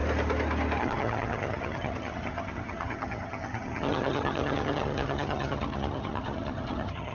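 Mustard threshing machine running steadily: a low engine hum under a dense, fast rattle of crop being threshed. The sound jumps abruptly in level about halfway through and again near the end.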